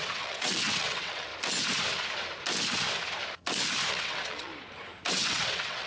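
Six shots from a 5.56 AR-15-style rifle fired semi-automatically, about one a second with a slightly longer gap before the last, each shot trailing off in a long echo.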